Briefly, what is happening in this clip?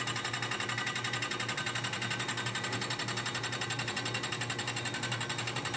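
A South Bend 10K lathe running with a milling attachment, its chuck-held cutter milling an aluminium bar in light cuts. It makes a steady machining sound with a fast rattle.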